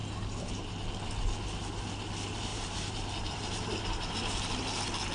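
Steak sizzling steadily in a pot on a camping canister gas stove, with one brief low knock about a second in.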